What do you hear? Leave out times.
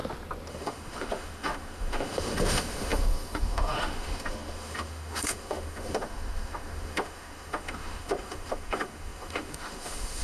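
Water slapping against a jon boat's hull in irregular small knocks and taps, over a low steady rumble.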